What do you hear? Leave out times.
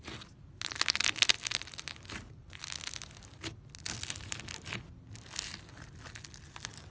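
Hands squishing, poking and kneading slime, making quick sticky crackles and pops.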